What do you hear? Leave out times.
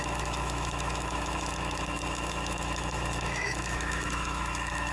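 Steady underwater hum of boat machinery with several steady tones and faint crackling clicks, heard through a camera housing on the seafloor.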